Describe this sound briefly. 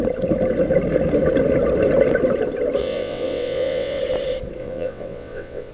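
Scuba diver breathing through a regulator underwater.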